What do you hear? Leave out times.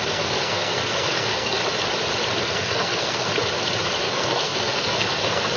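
A partly frozen brook babbling steadily as its water runs over small rocks and ice.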